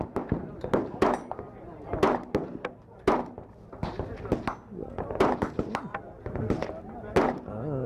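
Repeated 9 mm pistol shots from a Caracal USA Enhanced F, sharp reports coming at uneven intervals, roughly two a second.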